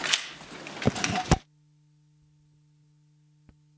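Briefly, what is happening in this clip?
Handling noise close to the microphone.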